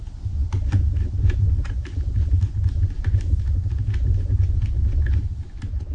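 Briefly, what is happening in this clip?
Hands working on a Penn International II 50T fishing reel while a small screw is fitted.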